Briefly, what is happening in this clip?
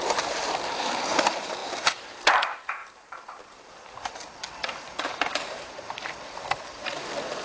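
Skateboard wheels rolling over rough pavement, with the sharp clack of boards striking the ground several times.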